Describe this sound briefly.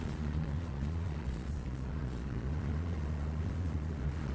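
Volkswagen 17.230 OD bus chassis' diesel engine idling with a steady low rumble.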